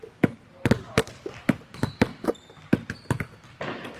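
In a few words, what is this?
basketball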